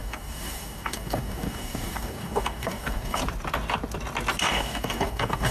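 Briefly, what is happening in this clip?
Hands handling a wiring loom and plastic dash trim: scattered clicks, taps and light rattles.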